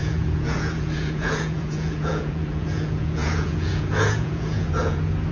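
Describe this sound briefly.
Heavy, rhythmic breathing of a man snatching a 20 kg kettlebell.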